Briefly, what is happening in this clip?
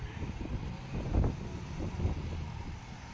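Vehicle engines running in the street, with indistinct voices in the distance and irregular rumbles and knocks on the phone's microphone.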